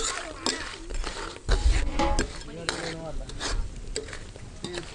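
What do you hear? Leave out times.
Ladle stirring and scraping in a pot of palm jaggery melting in a little water as it boils down into syrup, with repeated irregular scraping strokes.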